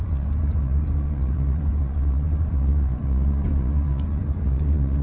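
Steady low vehicle rumble heard inside a car cabin, with a few faint ticks over it.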